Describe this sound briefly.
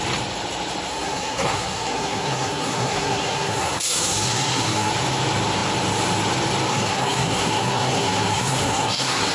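Machinery of a CNC rebar sawing and processing line running: a steady motor and roller-conveyor hum, broken by a few short, sharp hissing bursts.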